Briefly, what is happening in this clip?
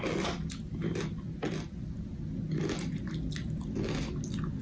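A person chewing a mouthful of crunchy vegetables, with a handful of faint, separate crunches as the food is bitten through.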